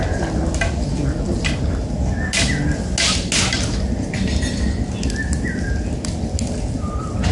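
Eggs clicking and knocking against one another as they are set by hand into a large iron kadai of water, a dozen or so sharp irregular clicks, the loudest a cluster about three seconds in. Birds chirp faintly in the background over a low steady rumble.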